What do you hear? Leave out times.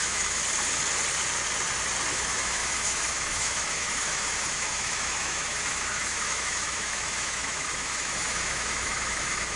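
Kawasaki power sprayer running steadily, a constant engine-and-pump note with a high spray hiss.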